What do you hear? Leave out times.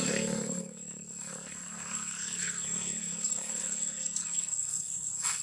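Steady high-pitched drone of forest insects.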